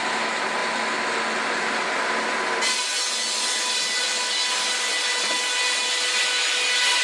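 Sawmill breast-bench circular saw cutting pine timber. The spinning blade runs with a steady hum of a few tones, then about two and a half seconds in it bites into the beam and a loud, bright rasp of sawing takes over as it cuts along the wood.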